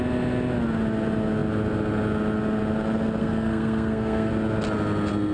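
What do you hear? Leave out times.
Onboard sound of a scale radio-controlled de Havilland Tiger Moth model's motor and propeller.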